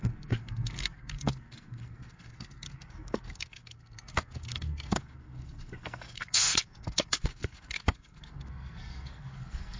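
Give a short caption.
Compressed air hissing from a handheld pneumatic tool worked against a small aluminium part.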